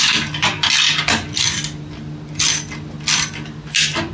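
Hand ratchet tightening a nut from under a steel gantry plate: short, irregular strokes of metallic clicking, about nine in all.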